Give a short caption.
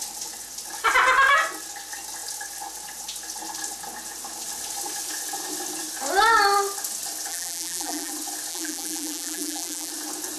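Shower water running with a steady hiss.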